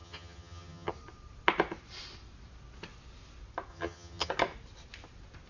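Hand tools clicking and knocking against the steel swivel-tilt mechanism of a chair as its mounting screws are snugged with a hand screwdriver: a handful of short separate clicks, the loudest a little under two seconds in.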